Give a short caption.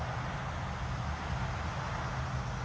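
Distant BNSF freight train with diesel locomotives, approaching.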